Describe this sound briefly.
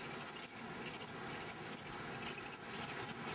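Pearly-eyed thrasher nestlings begging at the nest as they are fed.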